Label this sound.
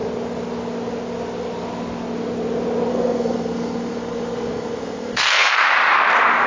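rifle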